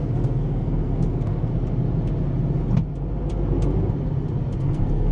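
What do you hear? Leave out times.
Tractor engine running steadily under load, heard from inside the cab as a low, even drone, with frequent light clicks and knocks over it.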